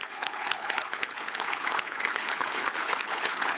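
Crowd applauding: a dense patter of many hands clapping, growing a little stronger partway through.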